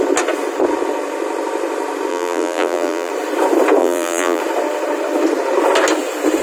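JCB 3DX backhoe loader's diesel engine running steadily under hydraulic load as the backhoe lifts and dumps a bucket of soil into a tipper truck. A few sharp knocks sound over it, the loudest about five and a half seconds in.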